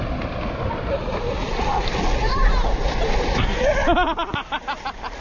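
Several people running and splashing through shallow water, a wash of splashing that grows louder as they come closer, with shouting voices over it in the last couple of seconds.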